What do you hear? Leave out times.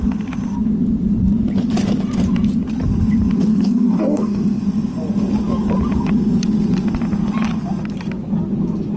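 Free-range chickens foraging, giving a few soft, scattered clucks over a steady low rumble.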